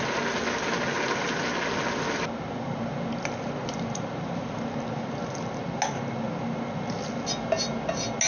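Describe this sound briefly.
Pot of instant ramen simmering on a gas hob, a steady bubbling hiss, with chopsticks stirring the noodles.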